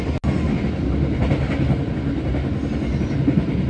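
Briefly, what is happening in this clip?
Passenger train running at speed, heard from inside the carriage: a steady low rumble of wheels on the rails, with a few scattered knocks.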